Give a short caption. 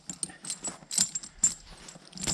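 Metal tire chain links clinking and jingling in irregular clicks as the chain is pulled up and worked by hand to hook its fastener on a tractor's rear tire.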